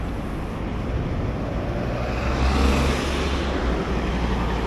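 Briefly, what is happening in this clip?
A small car driving past close by.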